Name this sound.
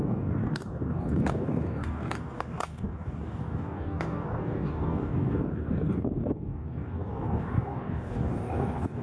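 engine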